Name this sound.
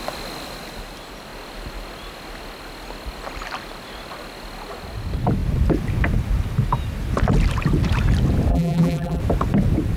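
paddling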